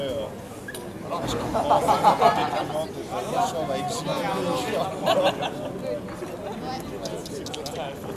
On the first sunny sunday of this year, people are lazying with great well-being on the bars terraces.